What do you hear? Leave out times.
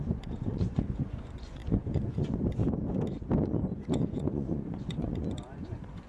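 Indistinct voices of people talking near the microphone, over a low outdoor rumble.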